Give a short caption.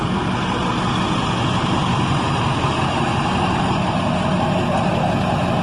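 A tow truck's engine idling steadily.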